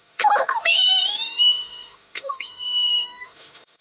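A woman's high-pitched whining wail, two held cries of about a second each with a short break between, then a quick "shh" hiss as she shushes.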